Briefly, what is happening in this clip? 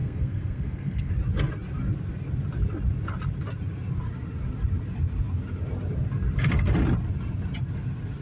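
Car driving on a rough dirt road, heard from inside the cabin: a steady low rumble of engine and tyres, with a few knocks and rattles from bumps.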